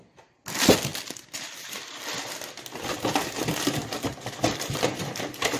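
Plastic cereal-bag liner being handled, with a bump about a second in and then continuous crinkling and rustling.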